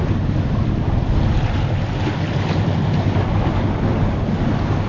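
Waves washing and breaking against the jetty rocks, with wind buffeting the microphone.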